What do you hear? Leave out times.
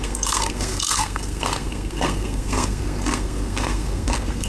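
A person eating braised beef noodle soup: chewing and biting, with many short clicks and crunches.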